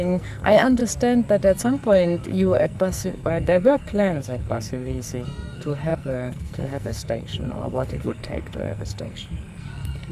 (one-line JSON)
{"title": "Binga Craft Centre, Zimbabwe - Linda Mudimba – writing for the Tonga people….", "date": "2012-11-08 16:44:00", "description": "At the time of this interview, Linda is working as a National Volunteer with the Basilwizi Trust and she tells here about her work with the Media Clubs based in local schools and Basilwizi’s newsletter. Linda wants to become a journalist, to gain the skills and position of representing the Tonga people and their culture in Zimbabwe and beyond. Her vision is to establish a newspaper in ChiTonga….\nThe entire interview with Linda is archived here:", "latitude": "-17.62", "longitude": "27.34", "altitude": "609", "timezone": "Africa/Harare"}